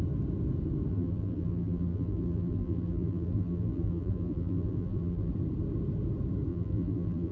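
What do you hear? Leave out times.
Boeing 757-300 jet engines at takeoff thrust, heard from a cabin window seat during the takeoff roll and liftoff: a steady loud rumble with a faint high whine over it.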